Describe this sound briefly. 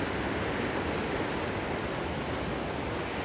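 Mountain waterfall and stream rushing steadily over rocks.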